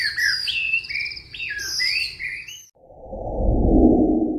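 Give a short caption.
Birdsong: a rapid run of chirps and trills, overlapping and sliding in pitch.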